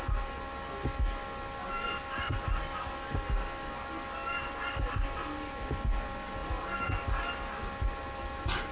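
A steady faint electrical hum with several tones, with soft low thumps coming irregularly about once or twice a second.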